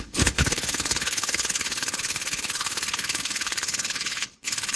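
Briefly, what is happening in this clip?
Impact wrench hammering on a stuck exhaust bolt in fast, even blows.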